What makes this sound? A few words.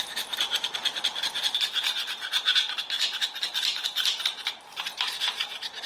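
gasket scraping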